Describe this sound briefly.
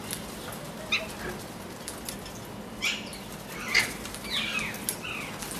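Rose-ringed parakeets giving short, sharp screeching calls in scattered clusters, with wings flapping as birds fly in and land.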